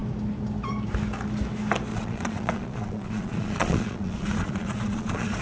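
Kittens playing: scattered light taps and scuffs of paws and paper, with a short, high kitten mew about half a second in.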